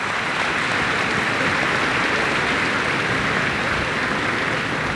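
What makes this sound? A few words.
applause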